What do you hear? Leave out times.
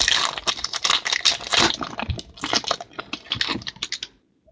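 Foil trading-card pack being torn open and crinkled in the hands.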